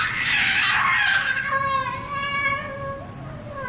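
A six-month-old baby's long, high-pitched vocalization: breathy at first, then a held, steady note of about two seconds.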